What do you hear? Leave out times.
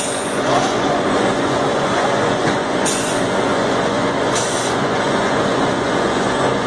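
Automated brick-handling line in a ceramics plant running: a steady hum from the roller-conveyor drives and stacking machine. About eight short, high hisses break in at irregular moments.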